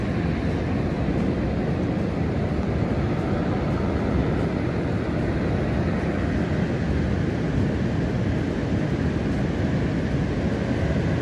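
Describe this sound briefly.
Paramotor engine and propeller droning overhead, the faint pitch of the drone bending slowly up and down as it flies, over a steady rushing noise of wind and surf.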